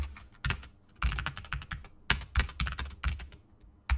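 Typing on a computer keyboard: an irregular clatter of key strokes in short runs with brief pauses between them.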